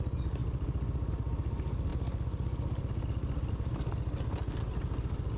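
Motor scooter riding over a rough gravel track: a steady low engine and road rumble with rattling over the stones.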